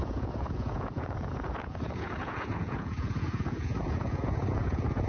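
Motorcycle engine running steadily while riding along, with wind buffeting the microphone; it grows a little louder in the second half.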